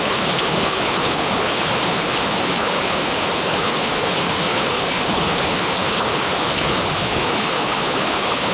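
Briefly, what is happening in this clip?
Heavy rain falling steadily on a wet surface: an even, unbroken hiss with scattered drop splashes.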